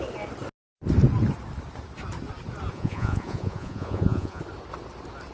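Wind buffeting the microphone, an uneven low rumble in gusts, with faint voices in the background. The sound drops out to silence briefly just before half a second in.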